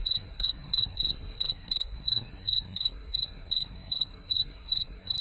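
Insect chirping in a steady rhythm, about three short high chirps a second, over a low background rumble.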